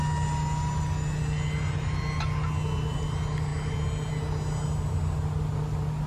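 Electric motor and propeller of a foam-board RC model plane flying overhead, a thin steady whine in several tones over a steady low rumble.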